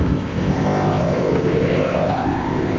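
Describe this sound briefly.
Car engine running and accelerating, its pitch climbing slowly and steadily.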